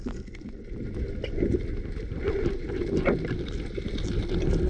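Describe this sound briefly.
Underwater sound through a diving camera housing: a steady low rush of water against the housing as the spearfisher swims.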